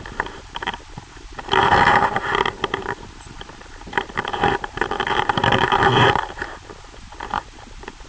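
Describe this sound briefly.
Muffled, irregular rustling and scraping from a harness-mounted camera rubbing against the pilot's jacket and harness as he moves.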